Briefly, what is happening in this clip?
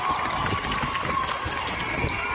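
Crowd of marchers moving along a street: a dense patter of footsteps under a general hubbub of indistinct voices.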